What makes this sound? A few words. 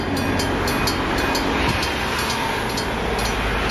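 crossing bell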